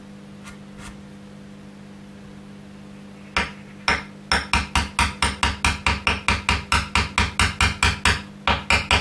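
Small hammer tapping lightly on a steel drift punch, driving glued toothpick plugs down into wormholes in a wooden musket stock. After a quiet stretch come two taps, then a quick run of light taps, about four or five a second, with a short pause near the end.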